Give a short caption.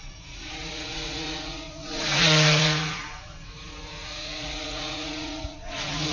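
Eachine E120S small electric RC helicopter flying passes, its rotor and motor buzz swelling and fading as it swoops by several times, the pitch sliding as it passes.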